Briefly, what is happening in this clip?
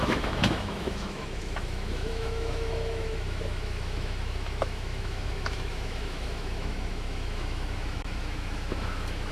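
Off-road 4x4 engine running steadily at low revs.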